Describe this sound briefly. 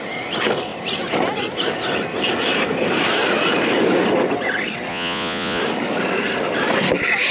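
RC monster truck's motor whining as it drives and jumps on a dirt track, with several sharp knocks from the truck hitting ramps and landing.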